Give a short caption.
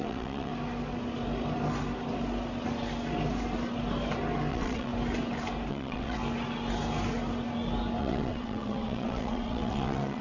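Huddig 960C6 backhoe loader running steadily while its boom-mounted hydraulic brush cutter spins in the roadside brush, a constant hum with a steady tone. Irregular snaps and crackles come from twigs and brush being cut.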